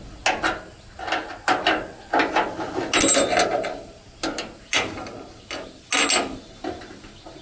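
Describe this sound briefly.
Hand scrubbing and scraping inside the sheet-metal hopper of a rice grain separator.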